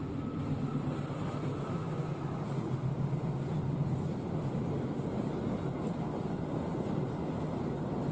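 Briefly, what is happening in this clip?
Diesel-hauled container freight train passing close by at speed.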